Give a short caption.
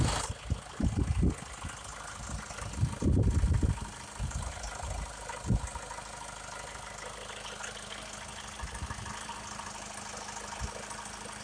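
Honda CR-V's 2.2-litre i-DTEC four-cylinder turbo-diesel idling steadily, heard from the open engine bay.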